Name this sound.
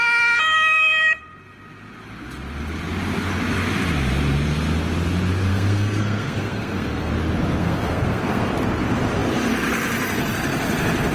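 ambulance siren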